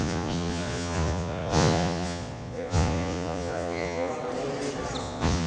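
A competition trampoline's bed and springs landing as a gymnast bounces, several sharp thumps with a springy swish, with voices chattering in the background.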